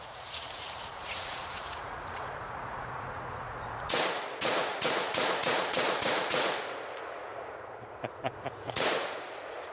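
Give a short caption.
AR-15-style semi-automatic rifle fired outdoors.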